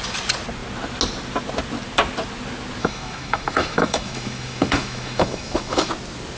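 Plastic push-in retainer clips being pressed into a truck's fender liner: a series of sharp, irregular clicks and snaps, the loudest about three and a half seconds in.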